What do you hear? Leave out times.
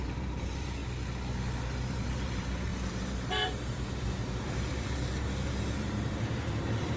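Heavy diesel truck engine running steadily on engine brake (Jake brake) on a downhill descent, heard from inside a cab.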